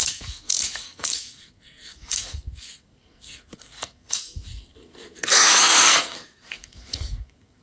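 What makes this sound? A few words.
cordless drill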